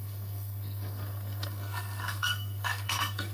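Metal kettle and crockery clinking as they are handled on a wooden table: quiet at first, then five or six sharp, ringing clinks in quick succession in the second half.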